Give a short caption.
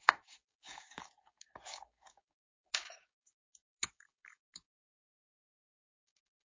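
Silicone pop-it fidget toy being pressed.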